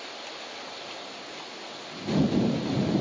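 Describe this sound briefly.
Heavy rain hissing steadily.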